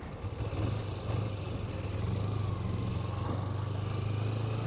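Motorcycle engine running steadily as the bike rolls slowly.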